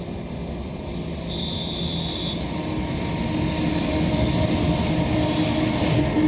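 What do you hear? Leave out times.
Electric freight train passing through a station: the locomotive's running hum grows as it approaches.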